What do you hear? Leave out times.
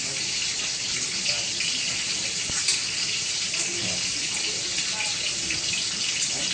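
A kitchen tap running steadily into a sink, an even hiss of water, with a couple of light clicks.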